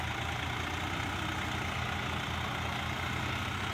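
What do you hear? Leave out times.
Diesel tractor engines running hard and steady under load as a Swaraj tractor tows a stuck Eicher tractor out of deep mud.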